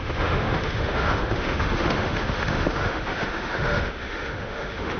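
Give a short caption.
Mountain bike running fast down a rough dirt trail: tyre noise on the dirt with an irregular clatter of chain and frame over the bumps, and heavy wind noise.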